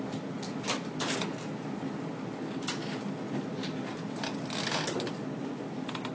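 Classroom bustle of children writing at their desks: scattered taps and clicks of markers and pencils, with a longer rustle or scrape about four and a half seconds in, over a steady low room hum.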